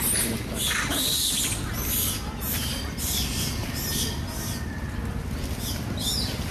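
Macaques making short, high-pitched squeaky calls, one every half second or so, some rising and falling in pitch.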